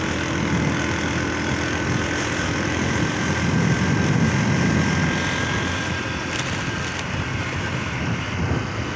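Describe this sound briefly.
The engine of a moving road vehicle running steadily while driving along a road, with continuous road noise.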